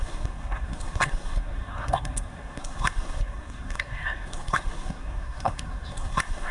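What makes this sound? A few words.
animal calls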